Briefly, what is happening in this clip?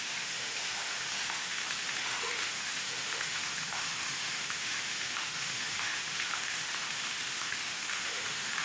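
Heavy downpour: a steady hiss of rain on a paved courtyard, with water pouring off a roof edge and splashing onto the tiles.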